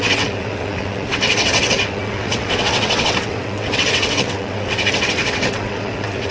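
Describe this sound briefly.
A small metal part of a pneumatic chipping hammer rubbed back and forth by hand on a sheet of sandpaper laid flat on a metal bench.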